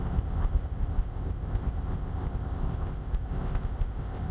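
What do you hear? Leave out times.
C5 Corvette's 5.7-litre V8 heard from inside the cabin, running at low to moderate revs with its pitch stepping up and down.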